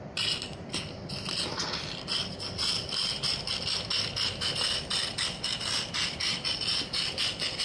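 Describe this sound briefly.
Accucraft C16 live-steam model locomotive running under steam.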